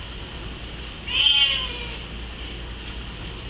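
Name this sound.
cat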